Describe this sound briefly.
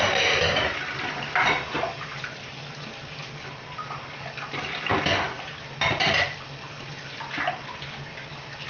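Kitchen tap running steadily into a stainless-steel sink during dishwashing, with clatters of dishes and pots knocking together and being set down.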